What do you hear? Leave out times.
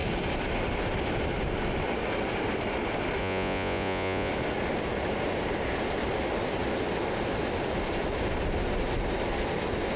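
Larsen & Toubro bucket-wheel stacker-reclaimer running while reclaiming coal: a steady mechanical rumble and rattle of the machine and its conveyor.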